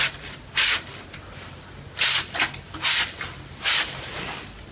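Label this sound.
spray bottle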